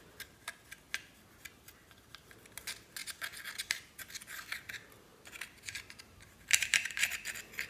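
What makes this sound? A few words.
powder scraping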